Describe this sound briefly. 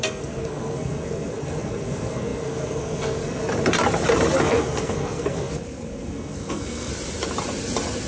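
A metal ladle stirring and scraping a thick prawn curry in a hot steel pan, the sauce sizzling, with frequent clinks of the ladle against the pan. A steady hum runs underneath.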